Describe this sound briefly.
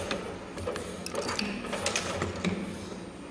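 Cam-type CNC spring-making machine running: a steady motor hum.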